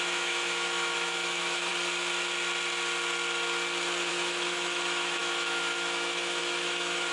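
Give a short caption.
Angle grinder with a cut-off disc running free with a steady whine.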